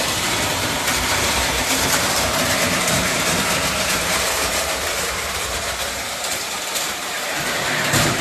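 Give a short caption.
Märklin model steam locomotive with two freight wagons running on the layout's track: the small electric motor whirring and the wheels rattling on the rails.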